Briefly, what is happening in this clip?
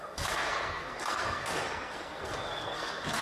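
Badminton rally.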